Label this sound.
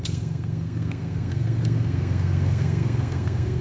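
vehicle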